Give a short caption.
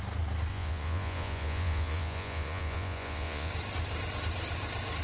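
2018 Triumph Tiger 1200 XRT's three-cylinder engine idling steadily.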